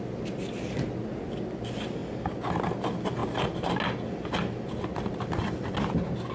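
Laser-cut MDF tier being fitted onto slotted MDF supports: a run of light wooden clicks and taps midway, then one sharper click near the end as it seats.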